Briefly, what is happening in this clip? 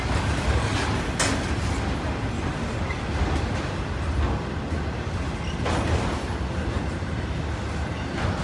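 BNSF intermodal freight train's trailer-carrying flatcars rolling past, with a steady rumble of steel wheels on rail.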